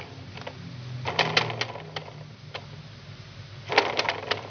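Plastic spinning disc on a baby walker's toy tray, spun by hand: three bursts of rapid plastic clicking and clattering, over a steady low hum.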